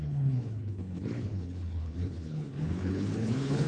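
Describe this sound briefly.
Rally car engine revving hard through a bend: the pitch falls as it slows into the corner.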